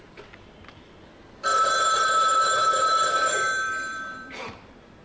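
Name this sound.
telephone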